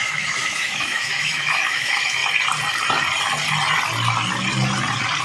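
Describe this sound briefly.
Sesame-coated chicken pieces deep-frying in hot oil in a karahi: a steady sizzle and bubbling throughout.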